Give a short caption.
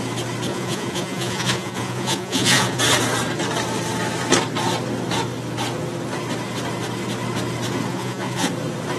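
HP inkjet printer printing, running with a steady hum as the sheets feed out. Now and then there are sharp paper rustles and clicks as a cat paws at the emerging pages.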